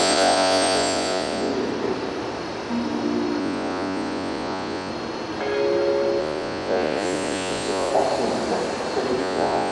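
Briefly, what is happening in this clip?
Czech electric locomotive running past at close range on station tracks.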